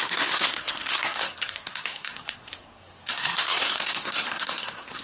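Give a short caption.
Plastic bag of grated mozzarella crinkling as it is handled, in two bouts of rustling.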